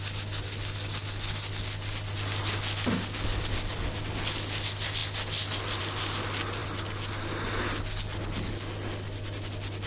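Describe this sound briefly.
Fingers scratching and rubbing through a short beard right against a fluffy-windscreened microphone, sometimes with a thin plastic glove, giving a dense crackly scratching. A steady low hum runs underneath.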